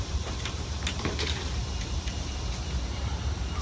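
Short plastic-and-metal clicks and rattles from a push mower's grass catcher bag being handled and unhooked, about half a second in and again around one and a half seconds in, over a steady low rumble.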